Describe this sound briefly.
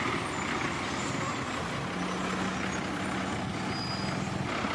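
Heavy diesel dump truck engines running steadily as a tipper with its bed raised unloads crushed stone, the engine note rising and falling a few times.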